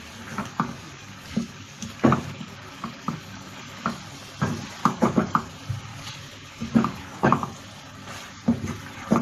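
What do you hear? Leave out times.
Wooden spatula stirring pasta and vegetables in a non-stick frying pan.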